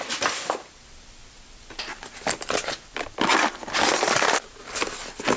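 A Plano KVD soft tackle bag and the clear plastic tackle trays inside it being handled, giving irregular bursts of rustling and scraping with a few sharp plastic clicks.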